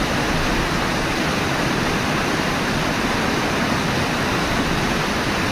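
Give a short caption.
Steady rush of flowing river water, an even, unbroken noise.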